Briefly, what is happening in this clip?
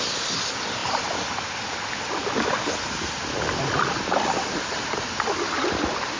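Kayak being paddled on calm water: small splashes of the paddle blade and water dripping, over a steady faint hiss.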